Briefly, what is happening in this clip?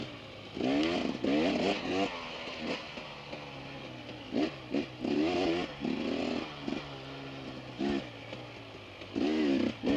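Dirt bike engine revving in short throttle bursts, the pitch rising and cutting off about a dozen times.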